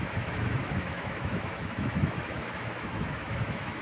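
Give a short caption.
Steady low mechanical hum with hiss.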